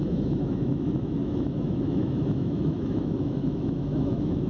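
Airliner cabin noise in flight: a steady low rumble of engines and airflow heard from inside the cabin.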